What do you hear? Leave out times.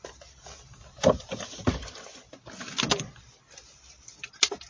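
Rustling, knocks and sharp clicks of a drink being got out and handled.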